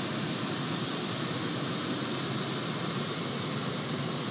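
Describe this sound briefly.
Giant air-conditioner outdoor units running behind louvred walls: a steady rush of large fans moving air, with a faint high whine over it.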